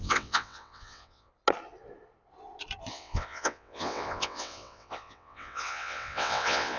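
Inline hockey play: scattered sharp clacks of sticks striking the puck and the floor, over the rolling and scraping of inline skate wheels on a concrete rink.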